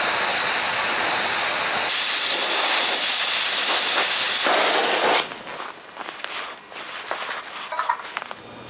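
Oxy-fuel torch flame hissing steadily as it heats a bend in an iron brace to relieve stress in the bend. The hiss cuts off suddenly about five seconds in, and a few faint light ticks follow.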